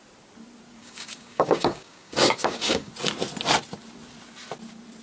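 Cylindrical 18650 lithium-ion cells being handled and set down on a hard bench: three quick sharp clicks about one and a half seconds in, then a second or so of knocking and clatter as they are laid out in a row.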